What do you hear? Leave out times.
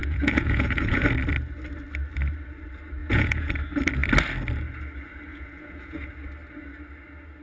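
Steel runners of a 1939 vintage bobsled grinding and rumbling over the ice as the sled slides slowly along the run, with irregular knocks.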